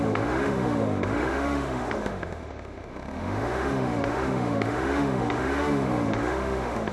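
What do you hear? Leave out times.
Bajaj Pulsar 220's single-cylinder engine revved through its stock exhaust.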